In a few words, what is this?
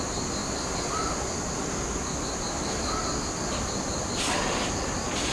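insects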